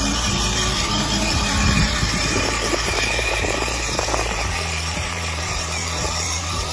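Battery-powered children's ride-on toy motorcycle driving along an asphalt path: a steady low hum from its drive with its plastic wheels rolling on the pavement, the hum shifting twice partway through, with faint regular ticks about twice a second later on.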